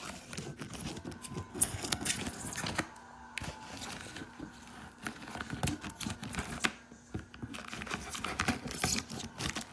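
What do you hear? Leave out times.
Packing tape on a cardboard box being cut with scissors and torn, with irregular scraping, tearing and crinkling of the tape and cardboard as the box is opened.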